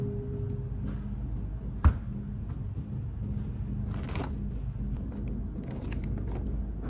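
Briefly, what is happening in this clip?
Plastic-wrapped frozen pizzas rustling and crinkling as they are handled and loaded into a shopping cart.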